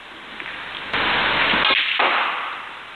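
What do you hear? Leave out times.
Snooker balls clicking.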